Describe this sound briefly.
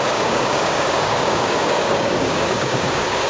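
Steady rushing noise of a passenger train running, heard from on board.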